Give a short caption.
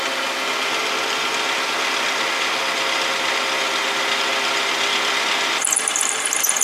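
A milling machine's spindle runs with a steady hum, turning a 7/16-inch twist drill that is boring a hole through a metal shaft.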